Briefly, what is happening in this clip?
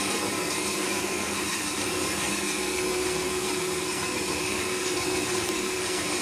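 Chinese mini lathe running in low gear at about 400 RPM, driving a 10 mm four-flute HSS end mill through a 10 thou cut in 316 stainless steel: a steady whine from the motor and gearing over the sound of the cut. The set-up is cutting well and is rigid, with no movement in the milling slide.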